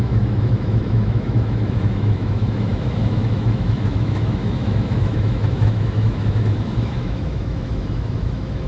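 Motor vehicle running with a steady low engine drone and road noise, easing off a little near the end.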